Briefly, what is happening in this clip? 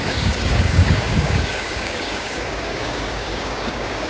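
River water flowing steadily, a continuous rushing.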